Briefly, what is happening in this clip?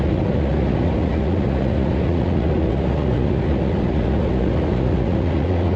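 Zenith CH 750 Cruzer's engine and propeller droning steadily in cruise flight.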